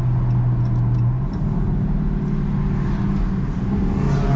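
Dodge 392 Hemi V8 running at low load, heard from inside the cabin while cruising at around 40 mph: a steady low drone over road noise. The drone's pitch shifts about one and a half seconds in and again near the end as the car eases off.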